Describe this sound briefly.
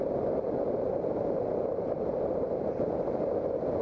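Steady rush of airflow over the onboard GoPro of a Raptor 1600 FPV model plane in flight. It is a dull, even noise with no engine or propeller tone in it.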